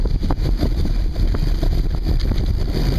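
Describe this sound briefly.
Mountain bike riding over a rough dirt trail, heard from a handlebar-mounted camera: wind buffeting the microphone as a steady low rumble, with constant small rattles and knocks as the bike goes over bumps.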